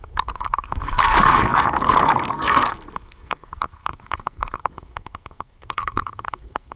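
A scuba diver's exhaled breath bubbling out of the regulator underwater: one loud rush of bubbles starting about a second in and lasting almost two seconds, with scattered clicks and crackles before and after it.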